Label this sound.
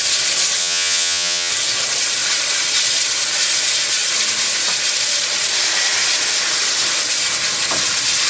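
steam locomotive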